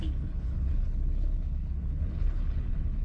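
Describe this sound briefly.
Steady low rumble of a car's engine and tyres at low speed, heard from inside the cabin.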